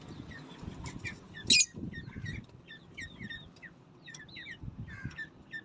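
Small cage birds, lovebirds and budgerigars, chirping in quick short calls several times a second, with a sharp click just before two seconds in and a few soft low thuds.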